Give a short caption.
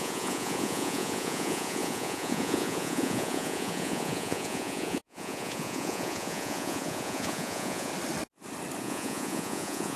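Muddy flash-flood water rushing along a desert wadi, a steady loud rush of water.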